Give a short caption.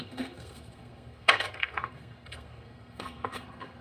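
Kitchen knife chopping through onion onto a thick round wooden chopping block: a handful of sharp, irregularly spaced knocks.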